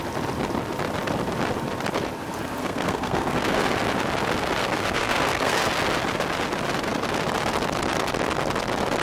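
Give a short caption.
Wind rushing over the microphone of a bass boat running at speed across choppy water, with the steady drone of its outboard motor beneath it. The noise swells louder a few times.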